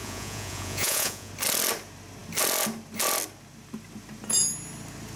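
Cordless impact wrench hammering on a motorbike's front axle nut in four short bursts, then a sharp metallic clink that rings briefly about four and a half seconds in.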